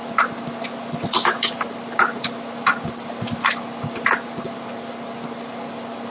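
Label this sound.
computer keyboard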